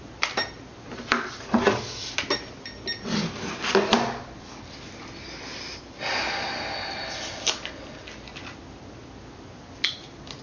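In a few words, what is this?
push button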